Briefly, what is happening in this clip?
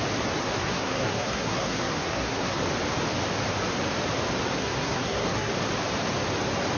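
Steady rushing of water: a small waterfall pouring over a stone weir and a shallow stream running fast over rocks.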